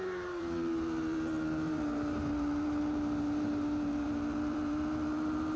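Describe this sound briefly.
Yamaha YZF-R6's inline-four engine heard from onboard at racing revs.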